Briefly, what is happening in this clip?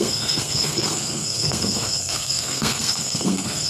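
Bubble wrap crinkling and crackling as it is pulled off a cardboard box, with irregular sharp crackles. Insects chirp steadily and high-pitched underneath throughout.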